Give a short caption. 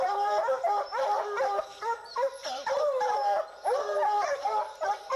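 A pack of Treeing Walker hounds baying together at the foot of a tree, many barks and drawn-out bawls overlapping without a break. This is the treed bark that tells the hunters the mountain lion is up the tree.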